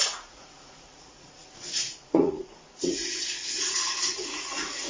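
Cooked soup vegetables and their cooking liquid poured from a saucepan into a blender jug, splashing steadily from about three seconds in. A sharp knock comes just before the pouring starts.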